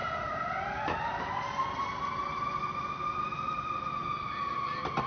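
Fire truck siren wailing: the pitch sinks, then climbs slowly from about half a second in, holds high and begins to fall again near the end. Street traffic runs underneath.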